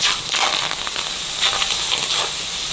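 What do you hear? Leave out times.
Young potatoes and leeks frying in butter over an open fire, a steady sizzle.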